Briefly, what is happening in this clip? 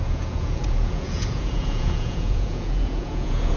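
Steady low rumble of a motor vehicle running nearby, with a few faint light metal clicks from the timing chain and tensioner being handled.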